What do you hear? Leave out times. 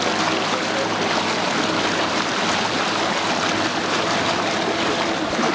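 Boat motor running steadily under way, with water rushing past the hull.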